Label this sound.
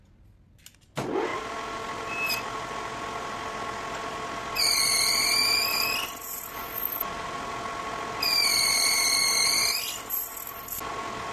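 metal lathe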